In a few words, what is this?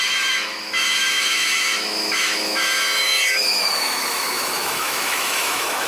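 freight train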